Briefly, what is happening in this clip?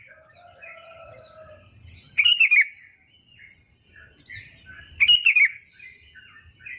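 Sooty-headed bulbul (kutilang) calling.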